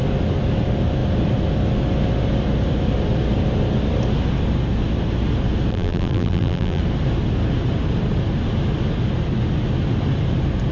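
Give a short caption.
Cabin sound of a BMW 640d's twin-turbo diesel straight-six at about 200 km/h on the motorway: a steady, loud low rumble of road and wind noise.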